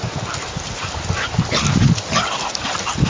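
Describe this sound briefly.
A vizsla and a lurcher playing and chasing each other over grass.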